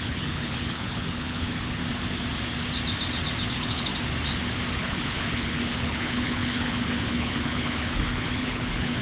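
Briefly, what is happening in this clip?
A passing canal boat's engine gives a steady low hum and rumble.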